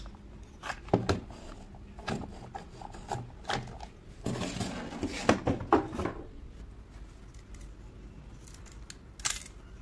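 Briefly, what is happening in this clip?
Miniature dollhouse kitchen furniture being handled: sharp clicks and light knocks as tiny cabinet doors are opened and shut and the pieces are set down and shifted on a wooden tabletop, with a few longer stretches of rubbing and scraping.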